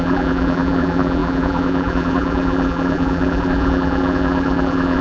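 Motorcycle engine running steadily as the bike rolls slowly in traffic.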